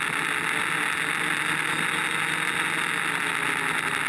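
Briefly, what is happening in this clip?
DJI Flame Wheel quadcopter's brushless motors and propellers buzzing, heard from the camera on board over a rushing hiss of air. The pitch of the buzz dips and rises several times as the throttle changes.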